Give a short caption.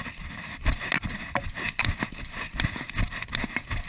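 Running footsteps on a dirt trail: a quick, even series of thuds, picked up through a chest-mounted GoPro action camera that moves with the runner's body.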